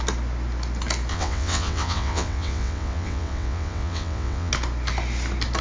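Typing on a computer keyboard: faint key clicks in two short runs with a pause of about two seconds between them, over a steady low hum.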